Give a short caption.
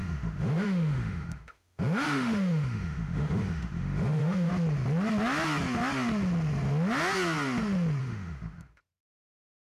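Yamaha R6 inline-four sport-bike engine breathing through a Toce T Slash slip-on exhaust, revved in repeated quick throttle blips, its pitch rising and falling again and again.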